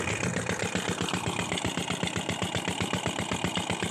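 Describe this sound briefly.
16 hp single-cylinder 'Peter' diesel engine running a tubewell pump, with a steady, rapid, even exhaust beat. It is under pumping load but not straining.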